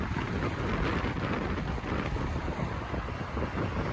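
Wind blowing hard across the microphone, a dense low rumble, with road traffic underneath.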